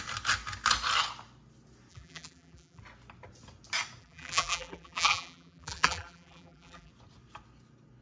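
Celery stalks being cut and moved about on a cutting tray. A quick run of crisp knocks and clicks comes in the first second, then a few separate taps.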